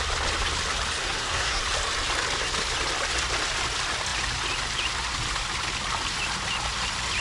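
Garden fountain trickling steadily into a pond, with a few faint short high chirps in the second half.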